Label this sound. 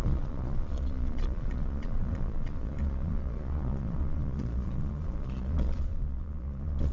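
car engine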